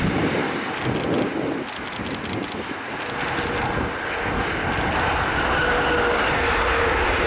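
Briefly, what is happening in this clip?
Airbus A330 airliner's jet engines as it flares and touches down.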